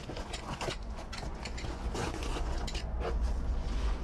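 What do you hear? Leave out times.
Plastic parcel wrap and a cardboard shipping box being cut and torn open by hand: a long run of irregular crackling, rustling and ripping.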